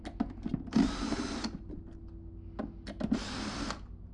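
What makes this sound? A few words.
cordless drill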